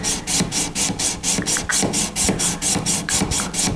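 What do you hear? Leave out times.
Victorinox Swiss Army Knife wood-saw blade stroked back and forth over a diamond sharpening plate held in a vise, honing its dulled teeth: a steady rasp of steel on diamond in quick, even strokes.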